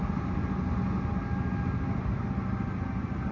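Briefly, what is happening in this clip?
A PATCO Speedline railcar running at speed, heard from inside the car.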